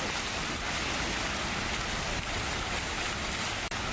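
Water splashing in a stone fountain: a steady rushing hiss with no tune or rhythm, briefly dipping about three and a half seconds in.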